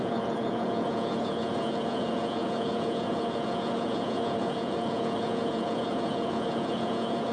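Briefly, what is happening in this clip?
Milling machine running a cutter down into a cast iron cylinder head's valve guide boss: a steady whine of several held tones over the rasp of the cut.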